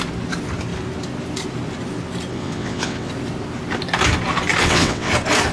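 Clicks and clatter of a receiver's amplifier circuit board, with its aluminium heatsink attached, being handled and turned over by hand. There are a few clicks at the start, a quieter stretch, then a dense run of knocks and rattles for the last two seconds.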